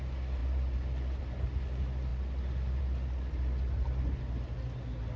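Motorboat engine running with a steady low hum as the boat moves along the canal.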